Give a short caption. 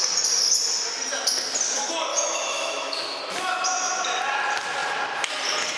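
A basketball game in a large gym hall: the ball bouncing on the court and players calling out.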